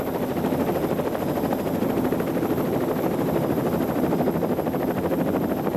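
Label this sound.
helicopter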